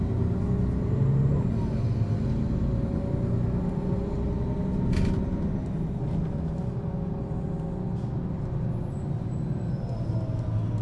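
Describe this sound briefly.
Mercedes-Benz O 530 G Citaro articulated bus running, heard from on board.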